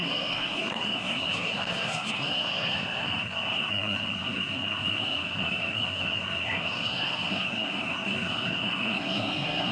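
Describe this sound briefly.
A dense, steady chorus of many calling frogs, one continuous high-pitched trill with no break, with a few sharp clicks on top.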